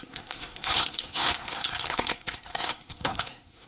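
Wrapper of a baseball card pack being torn open and crinkled by hand, with sharp crackles and rustles that die away about three and a half seconds in.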